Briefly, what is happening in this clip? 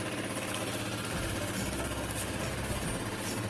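Small single engine of an outrigger fishing boat running steadily under way, with a low even drone, over a constant rush of wind and water.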